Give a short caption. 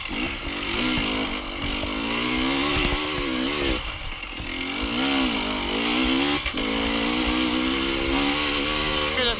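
KTM dirt bike engine revving up and down under changing throttle on a rough trail.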